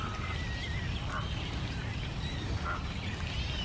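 Birds calling: two short soft calls about a second and a half apart, with faint wavering high chirps and whistles, over a steady low rumble.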